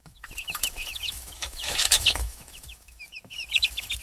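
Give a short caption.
Young chicks peeping: short, quick, high chirps coming in runs and pauses.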